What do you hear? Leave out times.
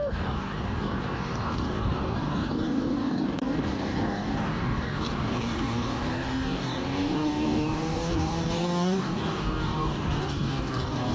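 Yamaha YZ125X two-stroke single-cylinder dirt bike engine being ridden, its pitch climbing and dropping again and again as the throttle is worked.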